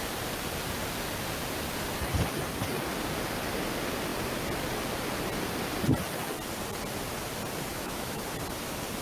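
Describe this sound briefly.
Steady hiss of an open microphone with no speech, broken by a few brief knocks.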